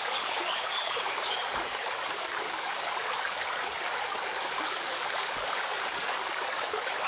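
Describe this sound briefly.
Small birds calling in a series of short chirps, with scattered sharp ticks.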